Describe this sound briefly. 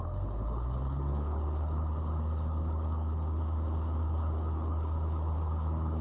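Cessna 172's piston engine and propeller, heard inside the cockpit.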